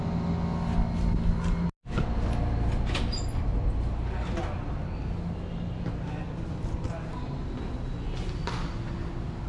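Steady low background hum and rumble, with a brief break about one and a half seconds in, and a few light clicks later on.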